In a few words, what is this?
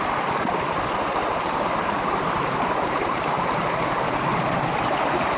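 stream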